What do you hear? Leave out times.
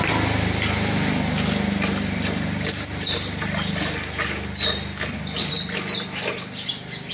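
Milk squirting from a cow's teats into a plastic bucket as she is milked by hand, in a steady rhythm of short hissing strokes.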